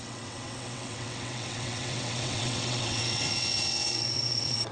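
SawStop table saw running, its low-set blade cutting a shallow stopped rebate in a pine board as the board is pushed along the fence. The cutting noise builds with a high whine over the steady motor hum, then cuts off near the end with a knock as the cut is stopped.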